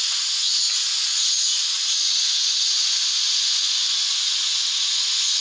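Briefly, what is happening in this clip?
Chorus of summer cicadas.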